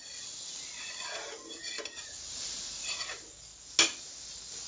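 Pancake frying in hot butter in a pan, a steady sizzle, with the metal spoon clicking against the pan a few times, most sharply about four seconds in.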